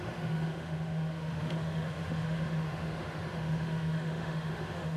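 Motorized hoist of a theater lighting electric running with a steady low hum as the pipe of stage lights is lowered.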